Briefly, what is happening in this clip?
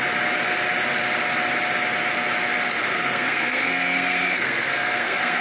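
Shark Apex upright vacuum running steadily with a high whine and a rubbing noise, typical of something caught in the brushroll.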